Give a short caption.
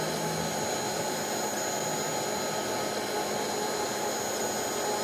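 Tevo Black Widow 3D printer printing its first layer: a steady whir from its cooling fans and stepper motors as the print head moves.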